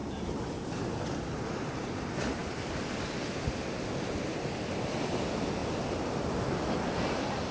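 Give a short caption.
Ocean surf breaking on the beach, a steady rush, with wind buffeting the microphone.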